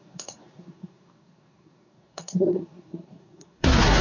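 A few sharp computer-mouse clicks, a quick pair about half a second in and another pair about two and a half seconds in, made while trying to restart a stalled video stream. Near the end, loud audio from the anime episode abruptly cuts back in.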